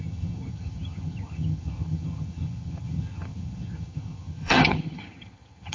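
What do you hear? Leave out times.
Mosin Nagant 91/30 bolt-action rifle firing 7.62x54R surplus ammunition.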